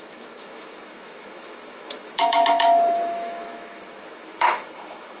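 Metal knocking on a stainless steel cooking pot: a quick run of about four taps that leaves the pot ringing for about a second and a half, then one sharper knock near the end.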